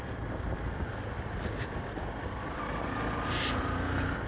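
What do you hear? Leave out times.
Motorcycle engine running while riding along a gravel dirt road, mixed with wind and road noise in a steady low rumble.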